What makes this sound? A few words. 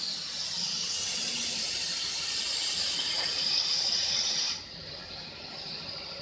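air hiss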